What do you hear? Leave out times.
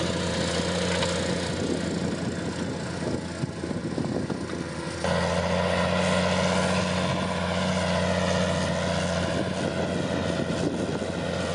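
John Deere 7720 tractor's six-cylinder diesel engine running steadily at working revs while pulling a plough. The engine note changes abruptly a few times, between shots.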